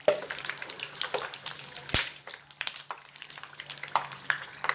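Steel spider strainer and perforated ladle clicking and scraping against each other and the kadai as fried kurkure sticks are lifted out of hot oil, over a faint sizzle. The taps come irregularly, the sharpest one about one and a half seconds in.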